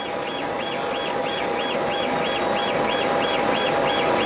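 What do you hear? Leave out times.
A machine running with a steady hum and one constant tone.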